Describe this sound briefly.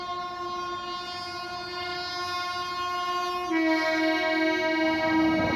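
Express train passing at speed. The locomotive horn sounds a short blast.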